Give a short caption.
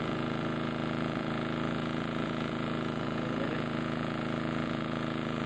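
Ryobi RYi2000 inverter generator's engine running steadily under a load of about 1,000 watts from an electric heater, its speed holding even.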